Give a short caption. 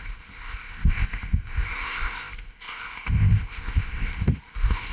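Skis scraping and hissing over snow in repeated turns.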